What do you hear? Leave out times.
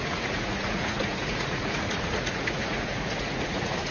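Small hail pattering down steadily: a dense hiss full of sharp little ticks as the hailstones strike.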